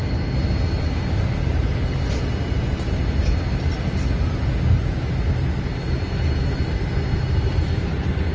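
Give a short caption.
Steady low rumble of an airliner's cabin on the ground, with faint steady whines above it and a few small clicks.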